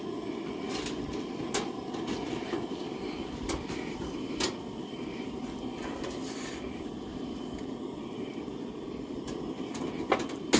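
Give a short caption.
Handling sounds of camp cooking: scattered clicks, crinkles and taps from packaging, plates and a folding aluminium camp oven, over a steady low rushing noise.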